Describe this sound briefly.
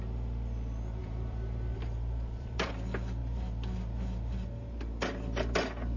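John Deere 35G mini excavator's diesel engine running steadily under digging.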